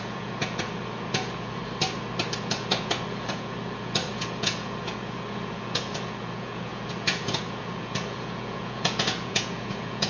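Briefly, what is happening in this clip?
Galanz microwave oven running with a steady hum while popcorn kernels pop inside the paper bag.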